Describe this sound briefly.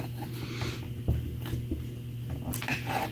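Steel chisel scraping and prying at hot glue along the base of a wood slab on a particleboard bed: scattered light scrapes and small clicks.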